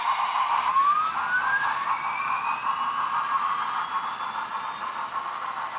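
Model train rolling past on the layout track with a steady whirring rumble, while a thin tone sweeps steadily upward in pitch from about half a second in.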